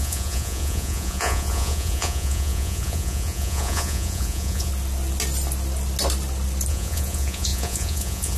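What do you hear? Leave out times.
Samosas deep-frying in hot oil as they turn golden: a steady soft sizzle with scattered crackles and pops, and a few sharper clicks.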